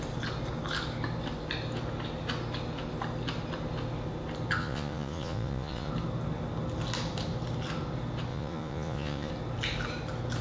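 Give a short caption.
Close-miked chewing and mouth sounds of someone eating grilled shrimp and rice.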